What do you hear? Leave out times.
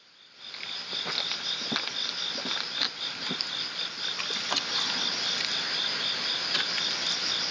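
Crickets chirping in a dense night chorus, a steady high pulsing trill.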